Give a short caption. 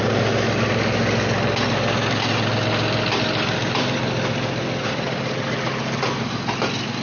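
Canadian-built Class M2 diesel locomotive pulling a passenger train away on departure.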